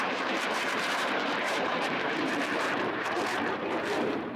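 Aircraft flying past at an airshow: a loud, rushing engine roar with no clear pitch. It cuts off abruptly near the end.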